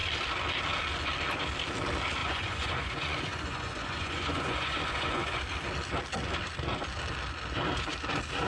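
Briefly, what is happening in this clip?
Electric arc welding on a thin sheet-steel roof brace: a steady crackle and sizzle with many sharp pops, as the weld burns through the thin metal.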